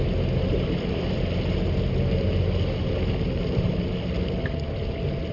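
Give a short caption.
Boat moving slowly across calm water.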